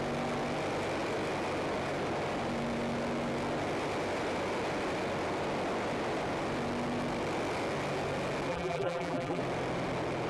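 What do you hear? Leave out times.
Ducati M900 Monster's air-cooled L-twin engine running under way, its low note stepping up and down in pitch several times, buried under heavy, steady wind noise on the microphone.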